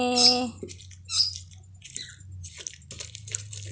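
A voice holds a sung note for under a second at the start. Then a stone pestle grinds and crushes chilies, tomato and shallots in a stone mortar (cobek): wet, irregular squishing and gritty crunching.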